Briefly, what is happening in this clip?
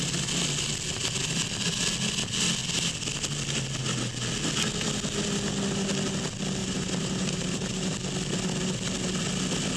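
Motorcycle engine running under way, its note rising and falling again and again as the bike accelerates and slows through the bends, with a steady rush of wind noise over it.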